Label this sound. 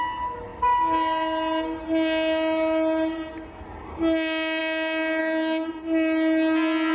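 train horn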